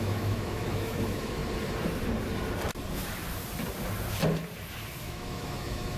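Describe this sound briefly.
O-Jung MW 808II hydraulic motor-wrecking press running with a steady hum, with a few loud sharp cracks and bangs as it breaks apart a scrap electric motor's case and stator.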